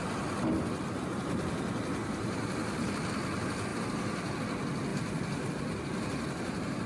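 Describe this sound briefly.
Heavy diesel engine of a Howo three-axle dump truck running steadily as it tips its load and drives off.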